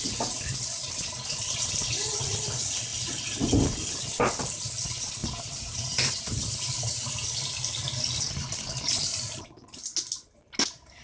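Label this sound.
water tap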